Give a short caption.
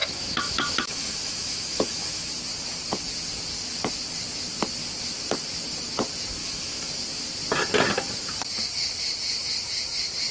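Steady high chirring of crickets and other insects.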